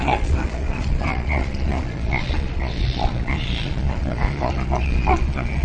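Many birds calling at once in an aviary: a dense run of short, overlapping calls, several a second.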